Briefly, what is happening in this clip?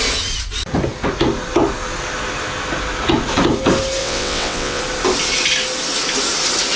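A few clicks and knocks of hand tools on timber.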